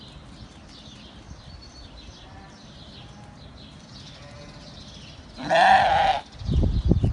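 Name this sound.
sheep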